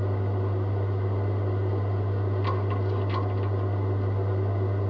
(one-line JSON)
{"title": "Unnamed Road, Malton, UK - the boiler ...", "date": "2019-02-05 09:00:00", "description": "the boiler ... pair of jr french contact mics either side of casing ... there are times of silence ... then it fires up at 08:45 and 14:00 ...", "latitude": "54.12", "longitude": "-0.54", "altitude": "76", "timezone": "Europe/London"}